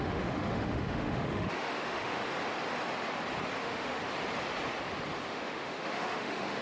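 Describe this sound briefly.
Ocean surf: waves breaking and washing as a steady rush of water, with wind buffeting the microphone.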